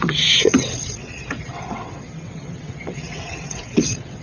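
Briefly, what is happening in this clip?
Spinning reel and rod being worked while fighting a hooked fish: faint, scattered clicks and ticks.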